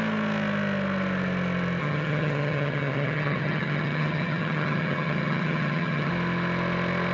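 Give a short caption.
Race motorcycle engine heard onboard at full track speed.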